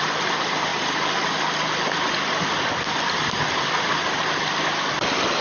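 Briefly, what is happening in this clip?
Shallow stream running steadily over rocks.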